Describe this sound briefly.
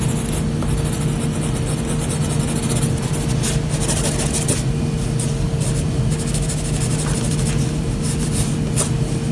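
Pencil scratching on paper in faint, quick, short strokes as a drawing is shaded, coming in bursts with short pauses between them.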